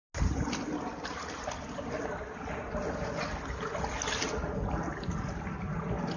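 Small sea waves lapping and splashing against the shoreline rocks: a steady wash with scattered small splashes, over a low uneven rumble.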